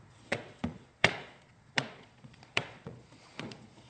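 Sharp, separate clicks and taps, about six in four seconds with the loudest a little over a second in, from hard plastic window-tint tools knocking against the door glass and window seal as the film edge is worked down.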